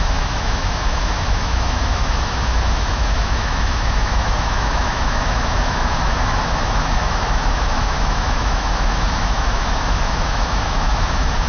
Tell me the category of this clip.
Soundscapes > Nature